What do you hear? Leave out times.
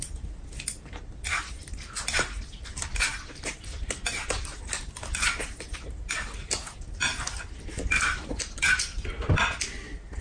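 Close-up eating sounds: chopsticks and skewers clicking against a plate and a grill tray, with chewing in between.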